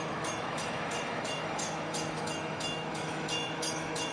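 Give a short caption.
Passenger train of stainless-steel streamlined coaches rolling past close by: a steady loud rush of steel wheels on rail, with a fast, regular clicking throughout.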